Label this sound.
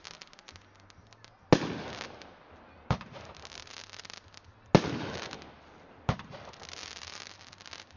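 firework cake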